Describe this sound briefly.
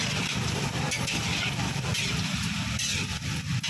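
Tofu fritters deep-frying in a wok of oil, sizzling with many small crackles, over the steady low rumble of a high-pressure gas burner.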